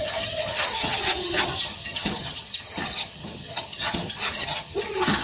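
Onion and garlic sizzling in oil in a small aluminium saucepan while crushed tomato is scraped in from a plastic cup with a spoon, the spoon clicking repeatedly against cup and pan. A drawn-out falling squeak sounds near the start, and a shorter one near the end.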